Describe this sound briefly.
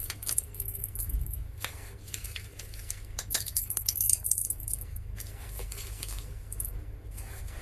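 Plastic piping bag being squeezed, crinkling and giving small sticky clicks as yellow slime is piped out in lines onto a layer of white slime.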